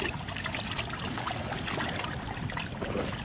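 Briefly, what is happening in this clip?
Water splashing and sloshing as hands rinse freshly cut redfish fillets in shallow water, with a run of small irregular splashes.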